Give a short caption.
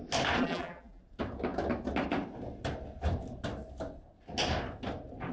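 Table football being played: sharp knocks as the ball is struck by the plastic men and rods bang against the table, coming at irregular intervals with a few louder slams among them.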